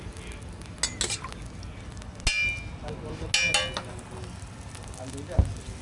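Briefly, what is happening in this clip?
Roti frying on a large flat griddle with a steady sizzle, while a metal spatula scrapes and taps against the griddle in short clattering clicks that ring briefly.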